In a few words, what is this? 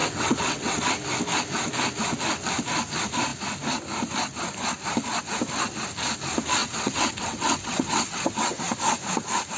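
hand saw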